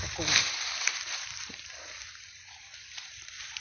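Dry grass and stalks rustling and crackling as they are pushed aside, loudest in the first second, then faint outdoor quiet with a few light clicks.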